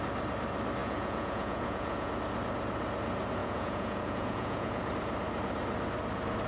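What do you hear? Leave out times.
Class 43 HST diesel power car idling steadily, heard up close at the platform.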